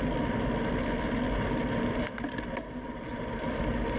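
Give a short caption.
Wind rushing over a handlebar-mounted GoPro's microphone while riding a road bicycle, with steady road rumble from the tyres.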